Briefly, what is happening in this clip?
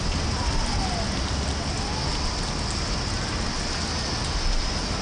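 Outdoor suburban ambience after rain: a steady low rumble of distant traffic under a constant high hiss.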